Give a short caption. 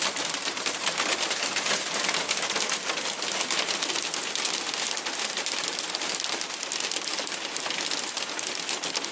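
Steady rain falling hard: a dense, even hiss made of countless small drop impacts, with no let-up.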